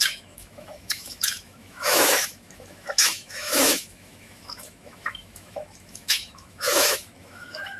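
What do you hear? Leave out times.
Close-up eating sounds: noodles slurped in loud, short bursts at irregular intervals, with wet chewing and mouth noises between them.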